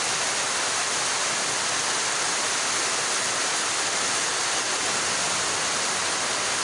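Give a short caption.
Heavy rain falling in a steady downpour, an even hiss without a break.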